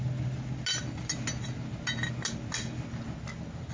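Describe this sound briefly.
Metal parts of a car air-conditioning compressor's magnetic clutch clinking and knocking as the clutch plate is handled against the pulley: a string of sharp separate clinks.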